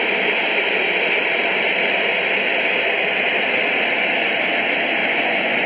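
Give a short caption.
Steady jet engine and airflow noise inside the cockpit of a Soko G2 Galeb jet trainer in flight, its Rolls-Royce Viper turbojet running.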